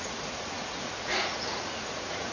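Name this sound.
ambience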